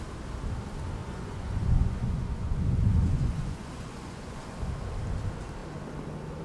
Carretera General Arico Viejo, Arico Viejo, Santa Cruz de Tenerife, Hiszpania - The center of Arico Viejo
An ambient from a town located on Tenerife Island recorded from a bench. Cars passing by. Birds tweeting. Recording starts from opening a can of beer and finishes when the beer is over.
Santa Cruz de Tenerife, Spain, February 2019